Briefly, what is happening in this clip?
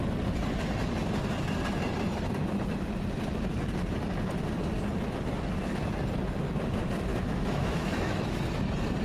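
Freight cars of a passing train, mostly open-top gondolas, rolling by close up: a steady rumble with the clickety-clack of steel wheels over the rail joints.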